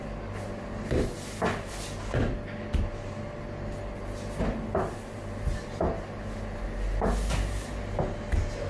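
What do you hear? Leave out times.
Long wooden baklava rolling pin knocking against a stone counter as layered baklava dough is rolled around it and pressed out.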